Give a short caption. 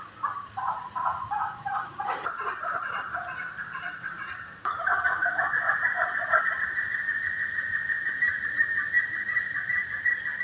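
Chukar partridges calling.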